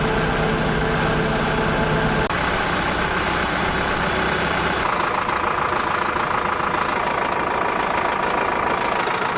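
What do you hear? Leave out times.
Zetor tractor's diesel engine idling steadily, heard from the cab, its note shifting a few times.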